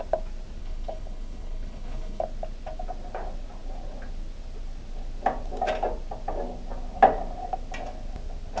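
Scattered light clicks and taps of hands handling cables and parts inside an open computer tower case, with a few sharper clicks in the second half.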